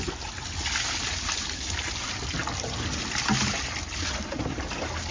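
Water running and splashing steadily as someone washes their hands and feet.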